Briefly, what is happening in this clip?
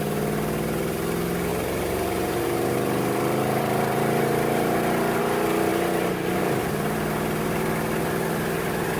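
1969 Chevrolet Impala's engine heard from inside the cabin, pulling under acceleration with its pitch slowly rising.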